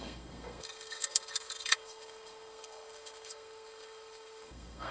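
Small clicks and scrapes of hard plastic parts of a G.I. Joe Defiant toy gantry being handled, a quick run of them about a second in, over a faint steady hum.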